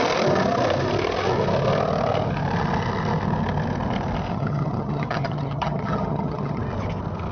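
Skateboard wheels rolling over rough concrete, a steady rolling noise, with two sharp clacks of the board half a second apart a little past the middle.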